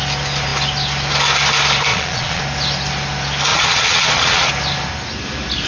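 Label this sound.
trimmer line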